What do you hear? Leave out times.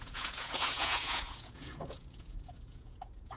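Trading-card box and foil packs being torn open and handled.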